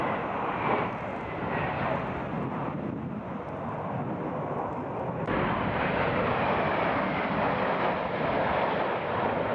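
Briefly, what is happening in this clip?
Jet engines of a formation of F-16 Fighting Falcons flying past, loud and continuous.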